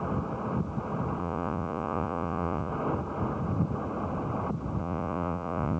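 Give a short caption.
Engine and road noise of a moving vehicle heard from inside it, a steady rumble.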